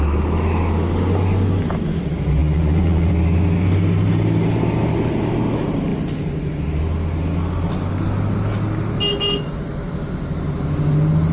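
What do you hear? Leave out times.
Vehicle engines in slow stop-and-go traffic, pulling forward with rising and falling engine pitch.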